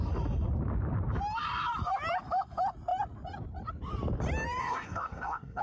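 A person's high-pitched squeals: a quick run of short cries starting about one and a half seconds in, with a few more near the end, over wind buffeting the microphone.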